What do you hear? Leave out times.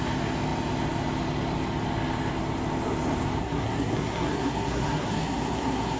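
A motor running steadily, an even idling hum with a few steady tones.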